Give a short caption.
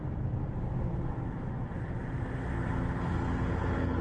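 Steady engine and road rumble inside a moving heavy truck's cab on a highway.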